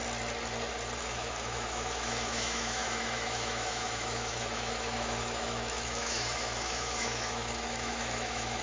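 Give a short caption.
Small benchtop belt sander running steadily with a motor hum, its belt sanding a 3D-printed TPU plastic part with a hissing rasp. The hiss briefly brightens several times as the part is pressed to the belt.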